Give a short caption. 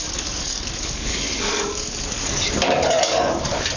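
Steady crackling hiss of pork shashlik sizzling in a clay pot heated over a charcoal grill, as the last pieces are pushed off a metal skewer.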